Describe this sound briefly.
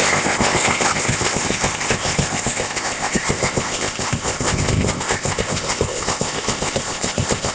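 Old Petter stationary diesel engine running steadily with a rapid, even beat, under load driving a chaff cutter by a flat belt.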